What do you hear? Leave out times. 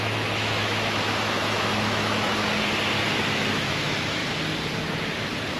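Steady hiss of light rain falling on pond water and trees.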